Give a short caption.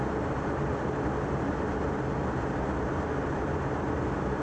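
Steady cabin noise inside a McDonnell Douglas MD-83 airliner in flight: an even roar of air rushing past the fuselage, with a low drone from its tail-mounted jet engines, heard from a forward seat.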